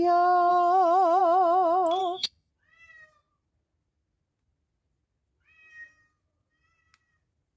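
A cat's long, drawn-out meow with a wavering pitch that cuts off abruptly about two and a half seconds in, followed by a few faint, short mews.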